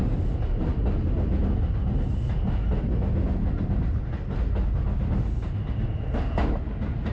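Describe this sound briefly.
R142/R142A New York City subway train pulling out and running past, with a heavy continuous rumble, wheels clacking over rail joints, and a thin electric motor whine coming and going at a few points.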